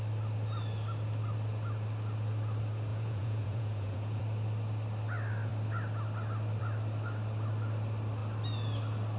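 A steady low hum throughout, with short bird calls and chirps scattered over it and a quick run of several calls a little past the middle.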